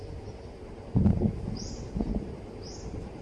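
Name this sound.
bird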